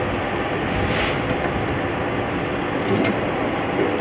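Steady low mechanical rumble of a heavy vehicle engine running, with a short hiss about a second in and a couple of sharp knocks a little after three seconds.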